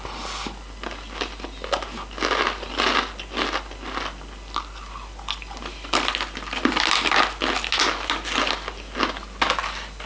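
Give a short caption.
Takis rolled corn tortilla chips being crunched and chewed close to the microphone: a steady run of crisp crunches.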